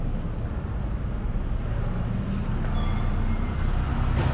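City street traffic: a motor vehicle's engine running close by, a steady low hum that grows a little louder about three seconds in.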